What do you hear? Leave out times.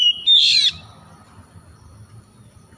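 Oriental magpie-robin singing: a few soft chirps.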